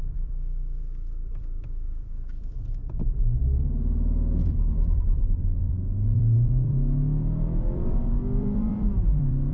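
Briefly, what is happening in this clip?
Mazda CX-30 20S's 2.0-litre four-cylinder petrol engine accelerating under way.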